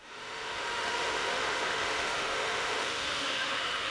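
Metal lathe starting up: the motor and spindle come up to speed over about a second, then run steadily, with a higher whine coming in near the end.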